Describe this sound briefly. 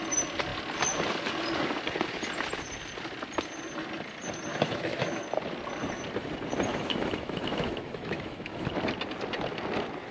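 Loaded Surly Ogre touring bicycles rolling over a dirt singletrack, a dense rattle and crunch of tyres, frames and bags over the bumps, with many small clicks.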